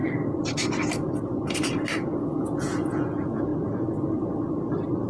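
Foamboard pieces being handled and held together: a few small clicks and scratchy rubs, one sharper click about one and a half seconds in, over a faint steady low hum.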